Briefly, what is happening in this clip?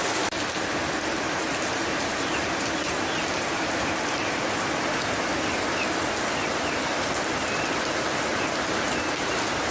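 Heavy rain falling steadily.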